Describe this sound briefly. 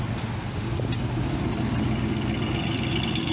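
Engine and exhaust of a 1930s Ford sedan hot rod running steadily as the car drives past and pulls away.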